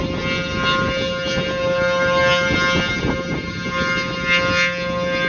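ACA P-15 rotating outdoor warning siren sounding a steady alert tone, its loudness swelling and dipping as the horn turns. Gusty wind buffets the microphone throughout.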